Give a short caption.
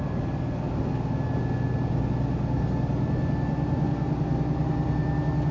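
Diesel railcar engine heard from inside a KiHa 54 railcar, a steady low hum.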